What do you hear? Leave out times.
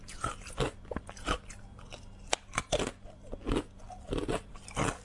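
Close-up crunching and chewing of frozen matcha ice.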